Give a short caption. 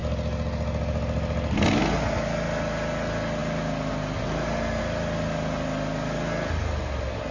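Air-cooled Kawasaki engine of a John Deere X300 lawn tractor running with the hood off. It idles steadily as it should.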